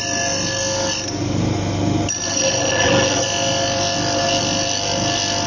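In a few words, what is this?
bench grinder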